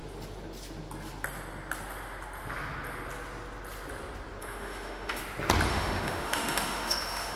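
Table tennis ball clicking sharply off the bats and table in a short serve and rally, with a few light taps earlier and one heavy thump partway through. A brief high squeak comes near the end.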